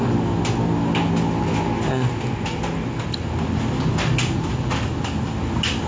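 A steady machine hum with several pitched tones, joined by a few short sharp clicks scattered through it.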